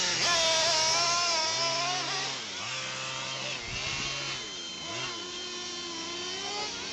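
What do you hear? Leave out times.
Small nitro glow engine of a Losi LST XXL RC monster truck running during carburettor tuning.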